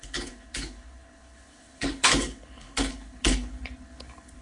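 Computer keyboard keys being pressed: about six separate keystrokes with dull thuds, the loudest ones between two and three and a half seconds in.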